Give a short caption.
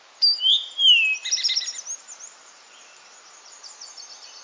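Woodland songbirds singing.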